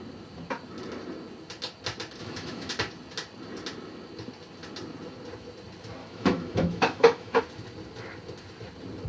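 Kindling catching in a wood-burning sauna stove's firebox, crackling and popping irregularly. A cluster of louder knocks comes about two-thirds of the way through.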